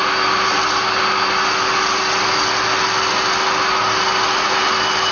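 Myford metal lathe running with a plywood disc on its faceplate, the tool facing the wood: a steady motor hum under the continuous rasp of the cut.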